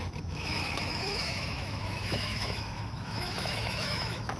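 1.9-scale Ultra4 Bomber RC rock crawler being driven, its electric motor and gear drivetrain whining and swelling and fading several times, with a sharp click about a second in.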